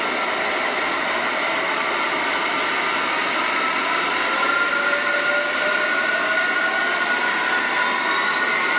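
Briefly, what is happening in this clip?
Jet airliner engines spooling up, several whining tones climbing slowly in pitch over a steady rush of engine noise.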